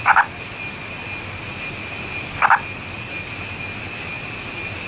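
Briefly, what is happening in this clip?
Indian purple frog (Nasikabatrachus sahyadrensis) calling.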